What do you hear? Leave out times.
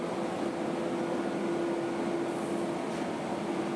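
Cabin sound of a 115-series electric train's motor car running at a steady speed: an even rumble of wheels on rail with a constant hum held at one pitch.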